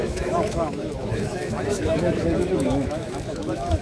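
Indistinct voices talking and calling out across a football pitch, too far off to make out words.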